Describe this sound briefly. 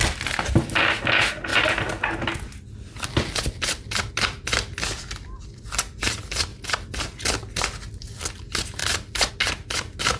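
A deck of cards being shuffled by hand.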